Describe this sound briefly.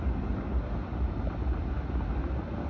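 Wind buffeting the microphone over a steady, distant city roar of traffic heard from high above the street.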